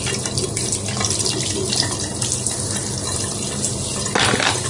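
Tap water running into a sink while a face-mask spatula is rinsed under it, with one sharp knock about four seconds in.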